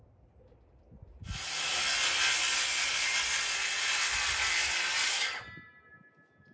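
A handheld power tool runs for about four seconds, starting about a second in. When it is let off, its motor spins down with a fading whine.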